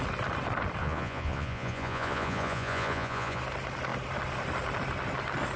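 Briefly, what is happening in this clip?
Motorcycle engine running steadily at cruising speed, with wind rushing over the microphone.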